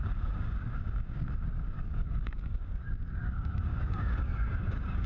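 Wind buffeting the microphone over the low rumble of the Goliath roller coaster train running along the track at speed, with a single sharp click about two and a half seconds in.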